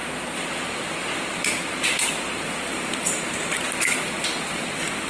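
An egg being cracked on the rim of a glass bowl: two sharp taps about half a second apart, then a fainter click with a short ring of shell or glass and one more small click, over steady background hiss.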